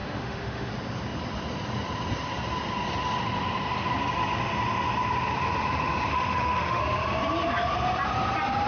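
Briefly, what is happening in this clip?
Toei Mita Line 6500-series train's traction motors heard from inside the car as it pulls away from a station. A steady whine gives way to several tones rising in pitch together as the train accelerates, over a growing rumble from the running gear.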